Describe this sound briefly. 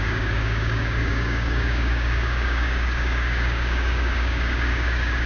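Cessna 152's four-cylinder Lycoming engine and propeller running steadily at cruise power, heard inside the cockpit as an even hum and rush of noise.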